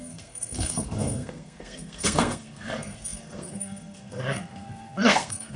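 English Cocker Spaniel puppy growling in short, irregular bursts while tugging on a rope toy in play.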